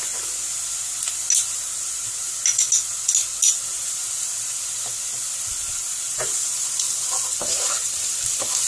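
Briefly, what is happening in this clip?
Chopped onion, garlic and ginger sizzling steadily in hot oil in a pot.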